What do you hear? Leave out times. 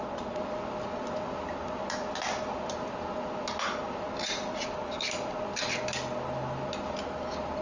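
Irregular sharp metal clicks and scrapes.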